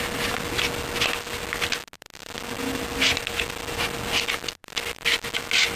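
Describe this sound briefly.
Glock 19 pistol being field-stripped by hand: scattered clicks, rattles and scrapes as the magazine, slide and barrel are worked loose and taken apart.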